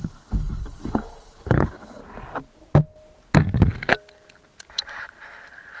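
Handling noise from a waterproof action camera being lifted out of the water: a run of dull thumps, then a few sharp knocks against the housing about three to four seconds in, dying to a faint hiss.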